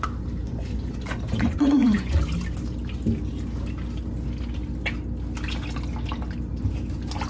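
Water dripping and splashing in a sink as raw chitterlings are rinsed by hand, with scattered small wet clicks. About one and a half seconds in there is one brief louder sound that falls in pitch.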